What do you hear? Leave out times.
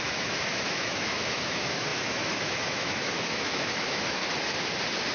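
Waterfall pouring over rock.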